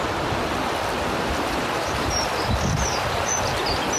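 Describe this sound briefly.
Outdoor ambience of the swollen, fast-flowing River Severn in flood: a steady rush of water and air.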